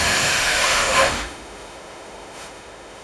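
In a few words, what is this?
hand plane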